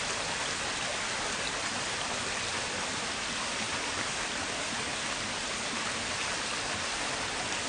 Rotterdam, Beursplein, WTC - a walk through world trade center
A short walk through the Rotterdam World Trade Center.
Starting at the outside elevator stairs, then passing through the main hall with an indoor fountain, passed the elevator room back to the exit. WLD